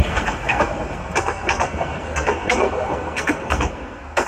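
Passenger train coaches rolling past close by: a low rumble with irregular sharp clacks of wheels over rail joints, fading as the train pulls away, with one loud clack near the end.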